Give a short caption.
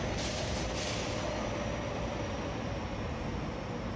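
A train running past on the rails.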